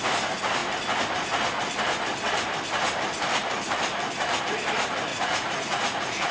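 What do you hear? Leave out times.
Sawmill machinery running with a steady, rhythmic mechanical clatter as a timber rides the log carriage.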